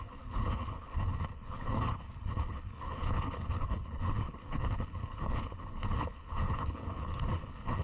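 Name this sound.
microphone wind noise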